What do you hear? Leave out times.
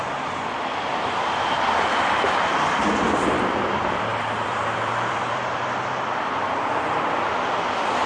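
Road traffic: a steady stream of cars passing one after another.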